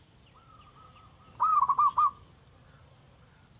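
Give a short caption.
Zebra dove cooing.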